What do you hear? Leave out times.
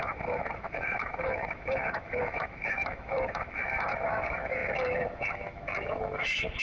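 Indistinct voices and background noise played back through the small speaker of a handheld media player, tinny and narrow with no clear words.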